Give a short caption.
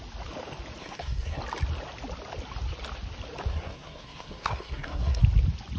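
Small waves lapping at the lake's edge, with faint clicks and splashes among the sticks in the shallows.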